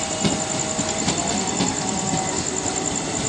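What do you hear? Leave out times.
Passenger train coaches rolling past on departure: a steady rumble of wheels on rails with scattered clicks over the rail joints.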